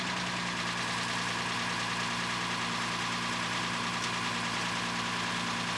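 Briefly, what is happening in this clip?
30 kW generator's engine just after starting.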